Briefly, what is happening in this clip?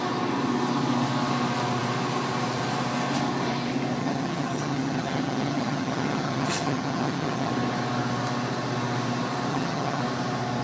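Metra diesel commuter train standing at the platform, running with a steady hum.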